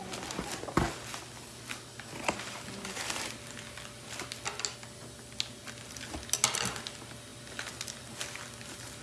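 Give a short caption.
Plastic air-column cushion packaging crinkling and rustling as it is handled.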